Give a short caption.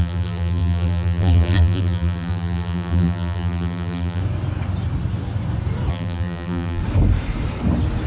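Scattered knocks and clicks of hands handling a kayak seat's straps and fittings against the plastic kayak hull, over a steady low rumble.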